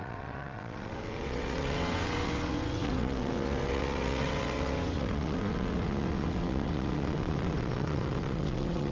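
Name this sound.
motorcycle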